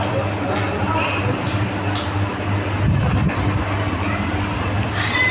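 Crickets chirping: a steady high trill with a pulsing chirp repeating about twice a second, over a low hum. A few low handling bumps come about three seconds in.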